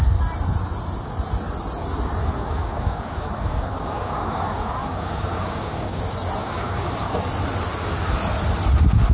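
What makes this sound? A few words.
insects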